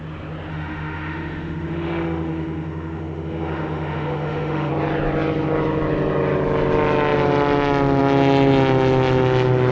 Aerodrom Grobnik
Aero-meeting-show @ Grobnik field.
Pilatus plane in the air.
22 May 2007, 13:15